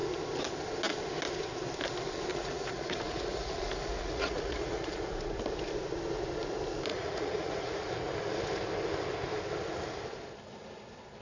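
Sharp wooden knocks and clacks as heated, split wooden stem strips for a birchbark canoe are bent around a form of wooden blocks on a plywood board, three loud ones about half a second in, then scattered fainter ones, over a steady background hum that drops away near the end.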